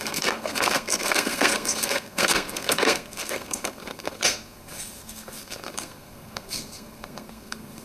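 Brown kraft paper bag crinkling and rustling as a cat paws and shifts about inside it: a run of loud crinkles for about five seconds that ends in one sharp crackle, then only faint, scattered rustles.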